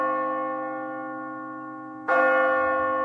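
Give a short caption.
Church bell tolling slowly.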